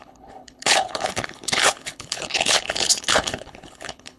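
The foil wrapper of a Panini Excalibur basketball card pack being torn open and crumpled by hand: a run of crackling tears that starts about a second in, with several louder rips.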